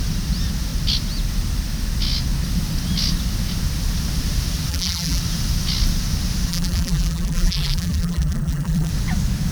Werkendam, Nederland - Jantjesplaat (De Biesbosch)
Recorded on a windy path among the reeds in National Park De Biesbosch. Check Aporee for the exact location.
Binaural recording.